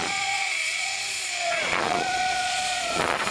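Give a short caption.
Wind rushing over the microphone while riding a zip line at speed, with a steady whine from the trolley pulleys running along the steel cable.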